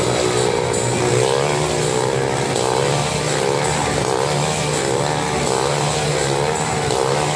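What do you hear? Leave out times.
Motorcycle engines running inside a globe-of-death stunt sphere, their pitch rising and falling in a steady repeating wave as the bikes circle the cage.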